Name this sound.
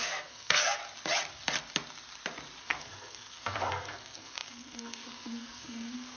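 knife scraping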